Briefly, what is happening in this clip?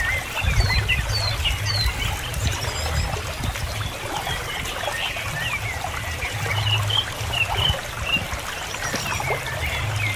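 Pond water sloshing and trickling around a person wading through it.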